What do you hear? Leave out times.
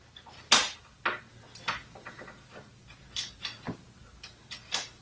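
Irregular clicks and knocks from a small hand tool turning the bolt that holds a crib's side panel to its frame, metal tapping against the bolt and the crib frame as the joint is tightened.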